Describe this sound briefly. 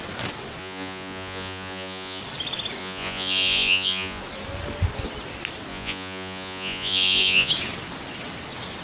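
Small birds calling faintly.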